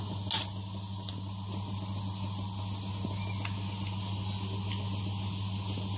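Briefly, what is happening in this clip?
Light clicks of a metal spatula against a plate while cream is spread over a layered cake, over a steady low hum.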